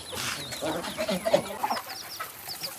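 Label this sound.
poultry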